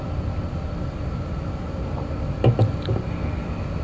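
Low steady room hum while a man sips beer from a glass, with one brief throaty sound from him about two-thirds of the way through.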